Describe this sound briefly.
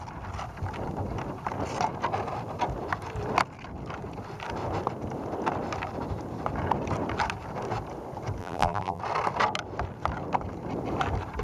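Wind buffeting the microphone of a panoramic camera hung from a tethered balloon, with frequent clicks and knocks as the swinging payload rattles.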